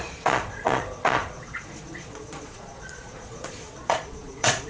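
Sharp knocks struck in quick runs of about two or three a second: four in a row, a pause of nearly three seconds, then another run starting towards the end.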